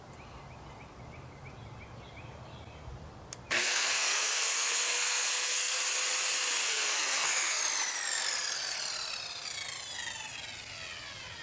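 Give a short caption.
Electric power tool cutting into a hickory limb, a harsh grinding-sawing noise with a motor whine, in two long runs with a quieter stretch of low hum between them.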